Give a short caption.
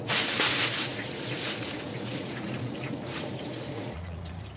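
Crinkle tunnel cat toy rustling in about five short crinkling bursts as cats move through it and bat at it, over a steady low hum.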